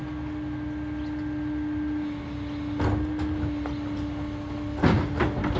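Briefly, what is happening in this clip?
Rear-loader garbage truck working a pickup: the diesel engine idles.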